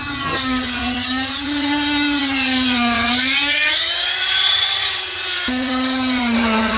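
Corded oscillating multi-tool with a plunge-cut blade cutting into a wooden boat rail. It gives a steady buzzing whine whose pitch sags and recovers as the blade loads up in the wood, with a sudden step in pitch about five and a half seconds in.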